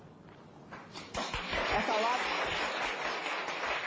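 A studio audience bursts into loud applause mixed with voices about a second in, a dense, continuous clatter of clapping.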